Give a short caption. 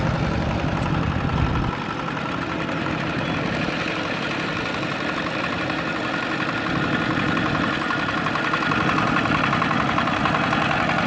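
Single-cylinder diesel engines of two-wheel walking tractors running steadily as they pull loaded trailers.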